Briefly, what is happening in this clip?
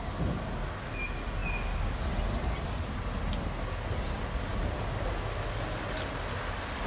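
Insect ambience.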